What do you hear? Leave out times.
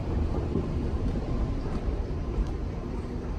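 Steady low rumble of an underground rail station concourse, the mix of its machinery and air handling, with a faint steady hum over it and a few light clicks.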